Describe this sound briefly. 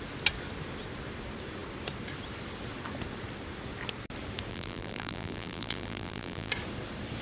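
Stick campfire crackling under a wok, with scattered sharp pops over a steady hiss.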